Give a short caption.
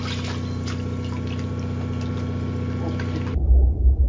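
Water sloshing and trickling in a hole in the sea ice as a Weddell seal dives through it, with short splashes over a steady low hum.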